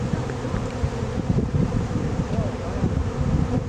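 A swarm of honey bees buzzing at close range, one dense, steady hum as the bees mill over the capture box and pour out of its newly opened entrance.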